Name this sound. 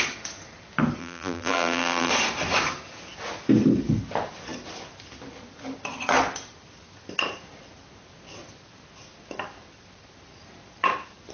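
hand plane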